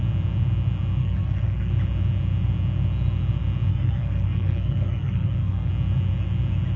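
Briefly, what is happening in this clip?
Steady low rumble on an outdoor microphone, with faint, short high-pitched calls now and then from black oystercatchers.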